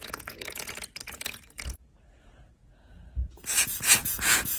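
Water poured from a bottle splashing and trickling over a watch dial into a plastic tub. After a short pause comes a hand-squeezed rubber bulb air blower puffing repeatedly, about two or three puffs a second, louder than the water, blowing the wet dial dry.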